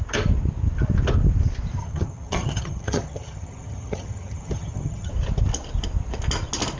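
Scattered metallic clicks and clanks of hand tools, a socket ratchet and wheel brace, working on a car's wheel nuts over a low rumble. The sound cuts off abruptly near the end.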